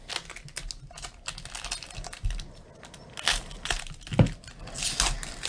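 Foil trading-card pack wrappers crinkling and tearing as hands open packs and handle the cards, an irregular run of small crackles and rustles. One sharper knock a little over halfway through.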